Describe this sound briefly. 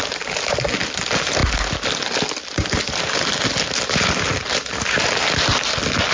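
White plastic bag wrapping being crumpled and pulled apart by hand to unwrap a packed piece: a dense, continuous crinkling with many small crackles, growing somewhat louder late on.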